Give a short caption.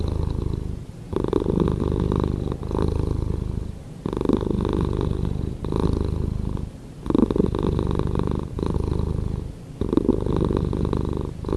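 Domestic cat purring.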